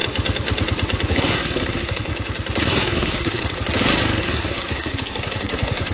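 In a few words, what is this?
motorcycle engine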